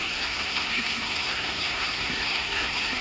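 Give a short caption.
Water pouring from a concrete culvert and splashing steadily into a pool below, a constant rushing hiss.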